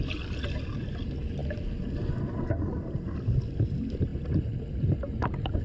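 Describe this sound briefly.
Moving water heard underwater below a waterfall: a steady muffled rumble, with three brief louder bursts spread through.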